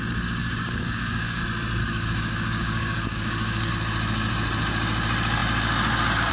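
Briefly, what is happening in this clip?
Fortschritt ZT tractor's diesel engine working steadily under load as it pulls a stubble cultivator.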